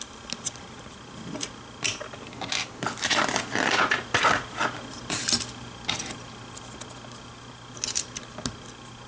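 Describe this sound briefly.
Plastic LEGO bricks clicking and rattling as small pieces are pressed onto a model and handled. The clicks come singly.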